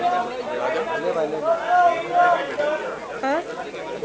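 Several people talking over one another: crowd chatter in a large hall.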